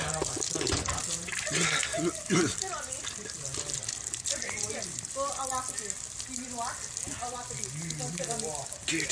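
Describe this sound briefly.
Thin stream of water running from an outdoor tap, trickling and dripping, with scattered small clicks.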